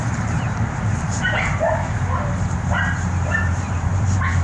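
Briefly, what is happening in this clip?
Five-week-old Norwegian Buhund puppies giving short, high-pitched yips and whimpers.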